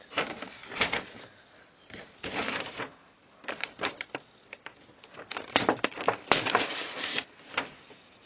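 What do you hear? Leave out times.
Handling noise: sharp clicks of plastic Lego parts and bursts of rustling as a white paper bag is moved about.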